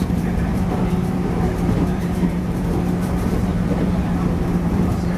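JR 113 series electric train running at a steady speed, recorded aboard: a steady hum from its MT54 traction motors over continuous rail noise.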